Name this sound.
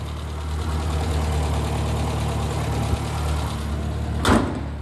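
car engine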